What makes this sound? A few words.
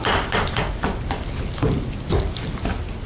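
chopsticks, knife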